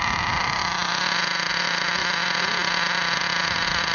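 Nitro glow engine of a Traxxas Revo RC monster truck running at a steady high-pitched buzz.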